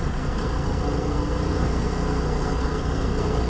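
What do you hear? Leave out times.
Yezdi Scrambler's single-cylinder motorcycle engine running under way.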